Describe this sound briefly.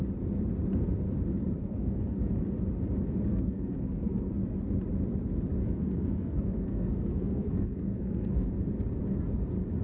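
Airbus A321neo's Pratt & Whitney PW1100G geared turbofan engines heard inside the cabin, spooling up for takeoff.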